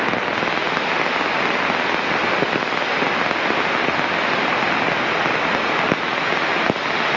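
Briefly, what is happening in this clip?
Steady, even hiss of radio static in the aviation headset audio, with no engine tones showing through.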